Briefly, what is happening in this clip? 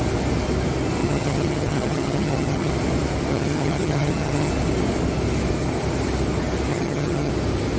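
A boat's engine drones steadily under the rushing wash of its wake.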